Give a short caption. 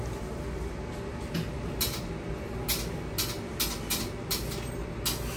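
Steady hum of a garment workroom.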